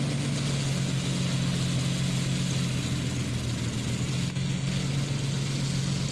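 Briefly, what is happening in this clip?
Engine and propeller of a giant-scale radio-controlled Udet U 12 Flamingo biplane running at low throttle as the model lands and taxis on grass. Its pitch steps up and down with small throttle changes.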